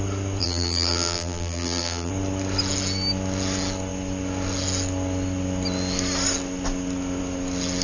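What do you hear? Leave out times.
Lakeshore evening outdoor sounds.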